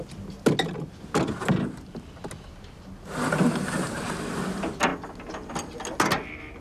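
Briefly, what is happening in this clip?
Handling noise of a carrying box being lifted onto and set down in a pickup truck's ribbed metal bed.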